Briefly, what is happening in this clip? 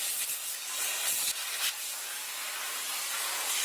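Compressed-air blow gun hissing in long blasts, blowing sanding dust off a bumper reinforcement.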